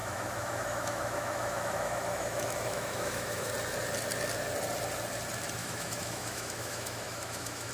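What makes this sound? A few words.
model train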